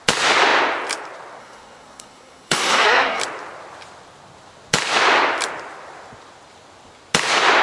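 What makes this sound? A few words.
revolver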